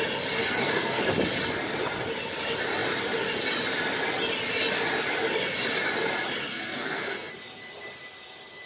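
A train running past close by: steady rolling rail noise with high wheel-squeal tones and a single knock about a second in. The noise falls away sharply about seven seconds in, leaving a faint steady whine.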